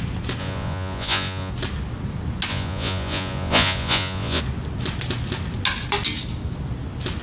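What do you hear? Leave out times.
Airsoft shooting at a target with an A&K SR25.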